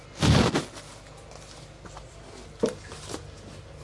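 Cardboard LP record sleeves being handled and flipped through: one loud brushing thump about half a second in, then two faint clicks of sleeves near the end.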